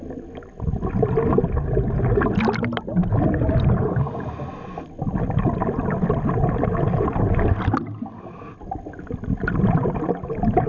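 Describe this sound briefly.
Muffled underwater gurgling and rushing of water and bubbles heard through a submerged camera. It swells and falls.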